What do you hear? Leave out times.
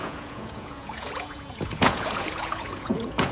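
Water splashing and sloshing in a small inflatable pool as swimmers move and kick their legs, with several separate splashes.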